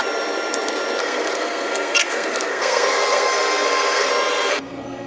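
Steady hum and hiss of shop machinery with faint whining tones, and one sharp click about two seconds in. The background shifts abruptly twice and drops quieter near the end.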